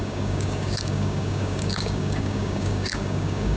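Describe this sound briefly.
Russian tortoise biting and chewing fresh molokhia (jute mallow) leaves and stems.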